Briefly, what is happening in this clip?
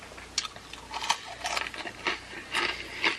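Close-up chewing and crunching of Flamin' Hot Cheetos, with irregular crisp crackles.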